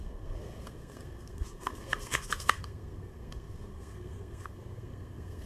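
Plastic toy syringe being handled, its hard plastic parts clicking: a quick run of about six sharp clicks around one and a half to two and a half seconds in, with a few softer taps before and after.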